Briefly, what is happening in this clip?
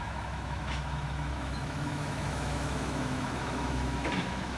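Heavy crane truck's diesel engine running steadily while its Fassi knuckle-boom crane swings a hanging scrap vehicle.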